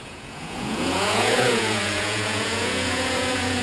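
Quadcopter's motors and propellers inside a foam ducted shroud spooling up to lift off: a whine that rises for about a second, then holds steady at a loud, even pitch.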